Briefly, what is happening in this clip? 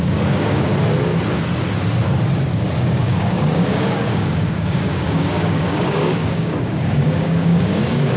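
Several demolition derby cars' engines running loudly together, revving up and down as the cars drive and ram each other.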